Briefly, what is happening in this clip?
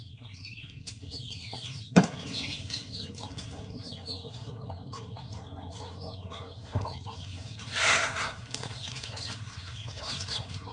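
Chickens clucking and calling on and off.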